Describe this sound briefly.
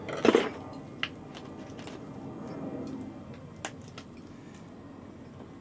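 Metal spoon clinking and scraping against a jar of dry barbecue rub in a run of sharp clicks.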